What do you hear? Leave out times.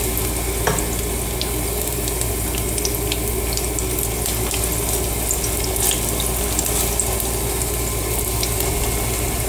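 Urad dal batter rounds shallow-frying in oil in a nonstick pan: a steady sizzle with scattered crackles.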